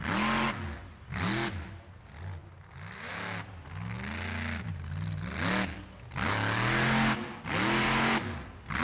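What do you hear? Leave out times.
Monster truck engine running hard, its pitch climbing and dropping with the throttle.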